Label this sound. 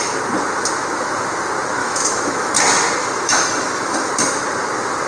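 hand tool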